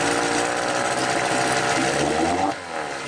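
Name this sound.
outboard motor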